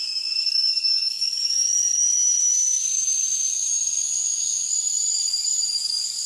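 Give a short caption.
Stovetop whistling kettle at the boil, with a hiss of steam.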